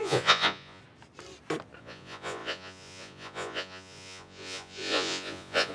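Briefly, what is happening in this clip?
A girl gagging and spitting as she tastes soap she took for a sweet.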